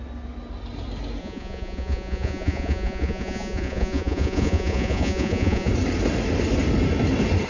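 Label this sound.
freight train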